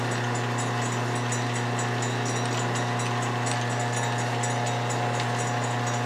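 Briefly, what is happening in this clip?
Atlas Craftsman 12-inch lathe running free with no cut, its motor humming steadily while the change-gear train, which includes a 3D-printed PLA 40-tooth gear, meshes with a fine, rapid ticking.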